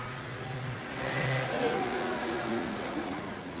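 A passing motor vehicle: its engine sound swells and then fades, loudest about two seconds in.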